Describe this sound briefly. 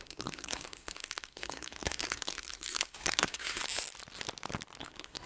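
Plastic wrapper of a Prinzen Rolle biscuit pack crinkled and squeezed in the hands close to the microphone, making a dense, unbroken run of sharp crackles.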